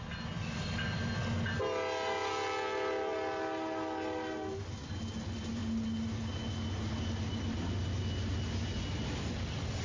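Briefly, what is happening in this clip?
Horn of GE C44-9W diesel locomotives sounding the grade-crossing signal, long, long, short, long, over the steady rumble of the diesel engines. After the last blast the locomotives pass and the freight cars roll by with a running clatter of wheels.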